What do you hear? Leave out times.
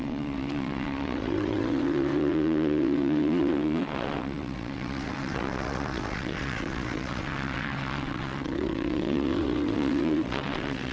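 Off-road motorcycle engine at race pace, heard from the rider's helmet camera, revving up and down as it climbs through the gears.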